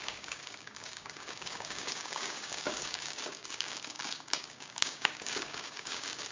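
Clear plastic wrapping crinkling and rustling as hands pull it open and off a tablet carrying case, with many small sharp crackles.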